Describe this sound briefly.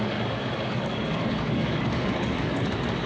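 Model locomotives running on the layout: a steady hum from the motors and wheels running along the rails, with faint scattered clicks.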